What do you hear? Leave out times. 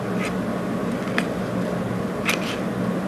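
Old scissors, freshly sharpened on sandpaper, snipping through cloth as a test cut: four short, faint clicks of the blades closing, over a steady low hum.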